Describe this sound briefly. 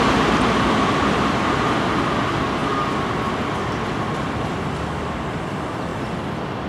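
Passing traffic.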